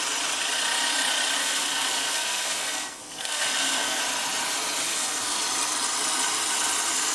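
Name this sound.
cut-off saw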